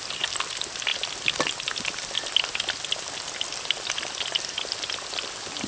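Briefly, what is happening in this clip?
Chicken pieces deep-frying in hot oil in a wok, a dense, steady crackle and sizzle.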